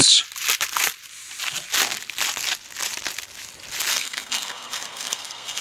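Clear plastic packaging bag crinkling in short, quiet, irregular bursts as small parts are handled and unwrapped by hand.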